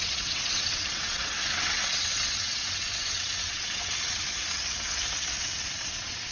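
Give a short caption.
Village chicken pieces sizzling steadily as they fry in hot olive oil, with a few light clicks of tongs turning them.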